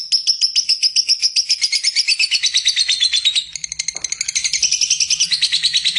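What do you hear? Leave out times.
Fischer's lovebird giving a long, unbroken ngekek: a rapid, evenly spaced run of shrill chattering notes.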